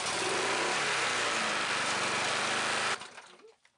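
Briggs & Stratton 6.5 hp Intek single-cylinder engine on a push mower running loud after its carburetor has been reassembled, wavering in speed briefly and then holding steady. It stops about three seconds in, the sound dying away within a second.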